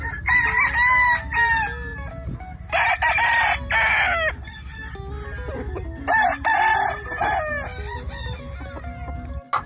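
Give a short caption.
Doc Robinson gamefowl roosters crowing.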